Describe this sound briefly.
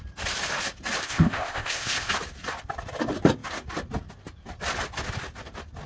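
Rough, hissy scraping noise in irregular bursts with short breaks between them, plus a few sharp clicks.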